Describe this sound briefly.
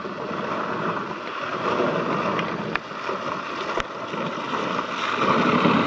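Subaru Forester XT crawling through muddy, water-filled ruts, its tyres churning and splashing through the mud.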